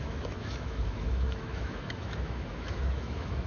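A person chewing a bite of grilled sandwich, with a few faint crunches and mouth clicks over a steady low background rumble.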